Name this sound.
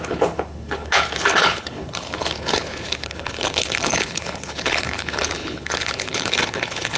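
plastic bag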